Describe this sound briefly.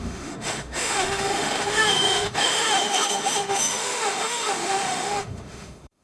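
Hand-turned valve seat cutter scraping metal from the valve seat of an old Royal Enfield Bullet cylinder head, reworking a seat that sealed on only half its face and was leaking compression.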